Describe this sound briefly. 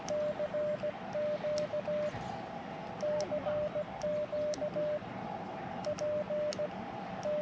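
Morse code being sent with a small CW paddle on a portable ham transceiver: a single steady sidetone keyed on and off in dots and dashes, with faint sharp clicks from the paddle.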